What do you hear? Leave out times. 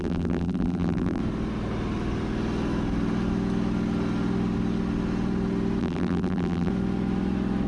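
Four-wheel-drive's engine running as it drives slowly along a dirt bush track.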